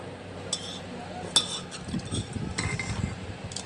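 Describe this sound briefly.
Metal spoon clinking and scraping against a bowl in many short, irregular taps, with eating and chewing sounds.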